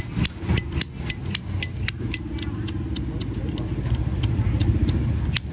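Vintage chrome Zippo lighter being handled: a quick run of sharp metallic clicks, about four a second at first and then sparser, from its hinged lid and case. A steady low background rumble runs underneath.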